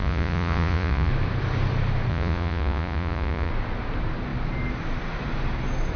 Chang'an E. Rd., Zhongshan Dist. - walking on the Road
walking on the Road, Traffic Sound, Motorcycle Sound, Pedestrians on the road, Binaural recordings, Zoom H4n+ Soundman OKM II